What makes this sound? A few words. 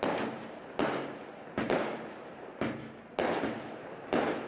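firework cake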